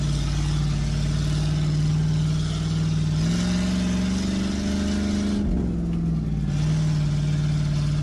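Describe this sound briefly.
1988 Ford F-250 4x4 pickup's engine running as it drives through snow, heard from inside the cab.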